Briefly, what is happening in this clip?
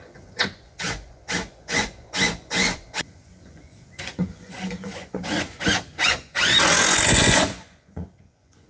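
Power drill driving screws into a wooden frame.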